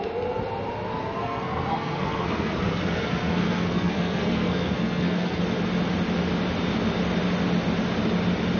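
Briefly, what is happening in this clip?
JR EF64 electric locomotive standing with its blowers running.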